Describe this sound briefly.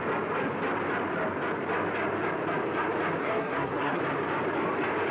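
New South Wales 38 class 4-6-2 Pacific steam locomotive running with its express train: a loud, steady, dense train sound with a fast even rhythm.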